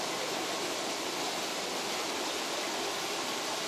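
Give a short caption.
Steady rushing and churning of water along a moving boat's hull and wake.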